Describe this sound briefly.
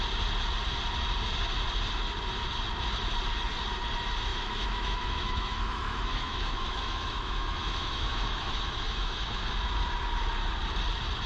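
Go-kart engine running hard under racing load, its pitch rising and falling as the kart slows and speeds up through corners. Heavy wind rumble on the helmet-mounted microphone lies under it.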